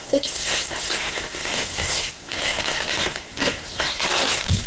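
Rustling and swishing of a fabric ribbon cat teaser being waved and dragged over a foam floor mat, with scattered light taps and a soft thump a little before the end.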